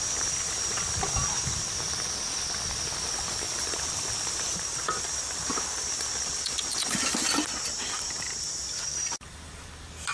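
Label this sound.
wok cooking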